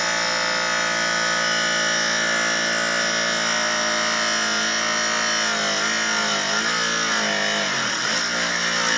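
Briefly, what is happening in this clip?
Chicago Electric wet tile saw running and cutting. The motor's steady whine sags in pitch a few times as the piece is pushed through the blade.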